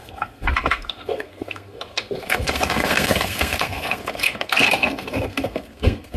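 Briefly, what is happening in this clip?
Metal tongs clicking and scraping against a metal cooking pot and cooked crab shells.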